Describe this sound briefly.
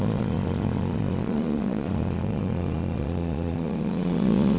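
Aprilia Tuono 660's parallel-twin engine running under way, heard from the rider's seat. Its note climbs as the bike accelerates and drops back sharply several times.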